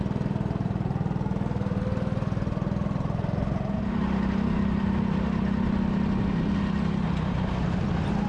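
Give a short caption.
Go-kart engines running, their pitch rising and falling again and again as the karts speed up and slow down.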